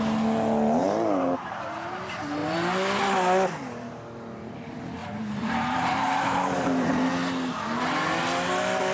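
Drift cars' engines revving hard and falling away as the throttle is worked, with tyres squealing through the slide. The engine note cuts off sharply about one and a half seconds in and again about three and a half seconds in, then another car revs up and holds high revs toward the end.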